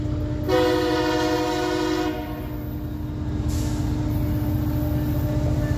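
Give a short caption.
BNSF SD70ACe diesel locomotive approaching under power.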